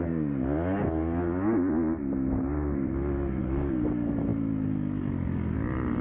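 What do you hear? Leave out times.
Dirt bike engine running under riding load.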